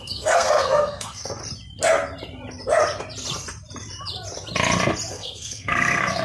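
Several short animal calls, the longest near the end, mixed with rustling as things are rummaged through in a bag.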